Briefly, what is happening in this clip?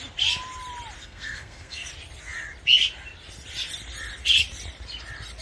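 Birds chirping in the trees: a steady stream of short, sharp calls.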